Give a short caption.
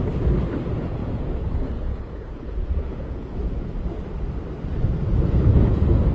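Sea waves surging and washing against a concrete-block breakwater, with wind buffeting the microphone.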